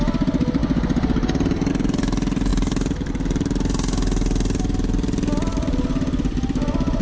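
Predator 212cc single-cylinder four-stroke engine on a mini bike running as it is ridden, its speed changing a little, with a brief easing off about two and a half seconds in.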